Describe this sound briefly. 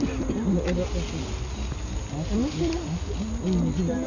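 Indistinct voices of several people talking, untranscribed, over a steady thin high-pitched whine and a low rumble.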